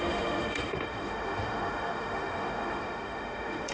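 Glass pot lid set onto a pan of simmering noodles, clinking sharply against the rim twice about a second in and once more near the end, over a low steady hiss.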